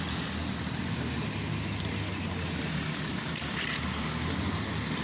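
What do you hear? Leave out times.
Police motorcycle engine running at low speed as the bike weaves slowly through a slalom of traffic cones, a steady low hum that shifts in pitch. A few sharp clicks are heard now and then.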